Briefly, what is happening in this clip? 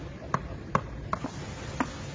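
A large knife chopping into a shark carcass: about a dozen sharp, irregular knocks over a steady background hum.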